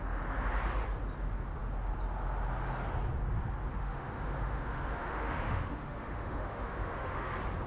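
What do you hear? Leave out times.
Road noise from a car being driven: a steady low rumble of engine and tyres.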